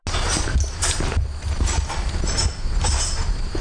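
Wind rumbling on the microphone outdoors, with scattered knocks and clicks of handling noise; it starts abruptly about a quarter second in after a moment of silence.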